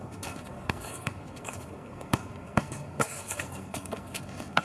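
Basketballs bouncing on a hard court, irregular thuds about every half second, mixed with sneaker footsteps and shuffling.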